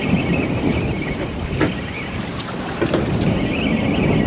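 Wind buffeting the microphone over sea water slapping against the hull of a small open boat in choppy water, with a couple of sharp knocks about two and three seconds in.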